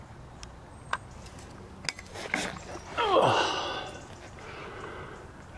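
Crows cawing: a loud harsh call with a falling slide about three seconds in, and a second, quieter call near the end. A few sharp clicks come before the calls.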